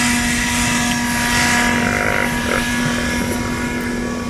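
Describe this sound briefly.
Motor and propeller of a 3D-printed RC paramotor running in flight overhead: a steady pitched drone whose pitch drifts up and down.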